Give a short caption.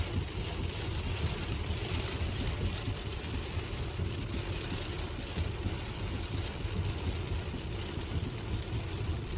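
Heavy rain beating on a car's roof and windshield, heard from inside the cabin, over the steady low rumble of the car driving on a wet road.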